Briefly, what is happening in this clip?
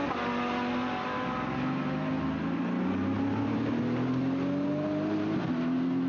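Lamborghini Huracan GT3 race car's V10 engine passing.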